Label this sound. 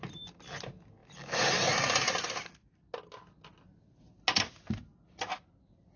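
cordless drill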